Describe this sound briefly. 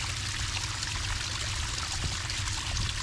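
Small water cascade pouring steadily into sand, an even, unbroken trickling and splashing of water.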